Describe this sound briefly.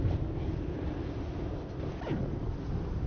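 Wind buffeting the microphone in a steady low rumble over sea surf, with a few brief rustles as a backpack is handled.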